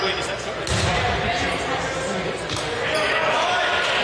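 A ball smacking once onto a wooden gym floor about a second in, loud and echoing, over steady background chatter in a large gymnasium.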